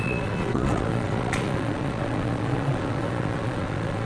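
2023 Mazda CX-50 power liftgate opening: a short high beep at the start, a sharp latch click about a second in, then a faint steady motor hum as the gate rises.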